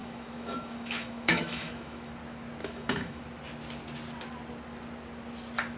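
A few short clinks and knocks of kitchenware being handled, the loudest about a second in, over a faint steady hum.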